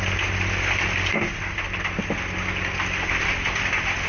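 Scattered small clicks and crackles, with one sharp crack about one and a half seconds in and a lighter knock a second later.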